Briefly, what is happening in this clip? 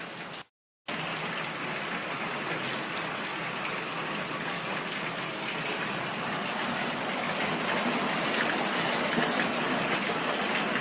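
Nutrient solution pouring steadily into a styrofoam tub, heard as a splashing hiss.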